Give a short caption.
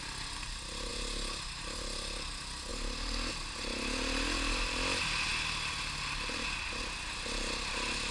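A trail bike's engine running as the bike is ridden along a rough dirt track, under a steady rush of noise.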